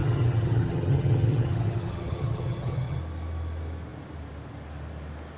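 Cars passing on a city street. A low engine drone comes in suddenly, is loudest for about the first two seconds, then fades as the vehicle moves off, leaving softer traffic sound.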